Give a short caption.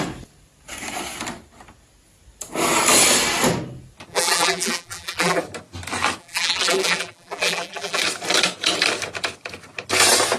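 Storage trays being slid and set onto the shelves of a desktop organizer.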